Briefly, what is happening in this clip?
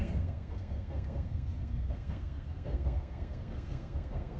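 Steady low rumble of a moving Alstom metro train on Nanjing Metro Line 2, heard from inside the carriage.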